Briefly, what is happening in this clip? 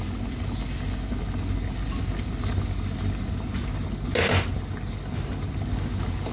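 A pot of tomato and chicken stew simmering on a gas burner with a steady low bubbling and sizzling.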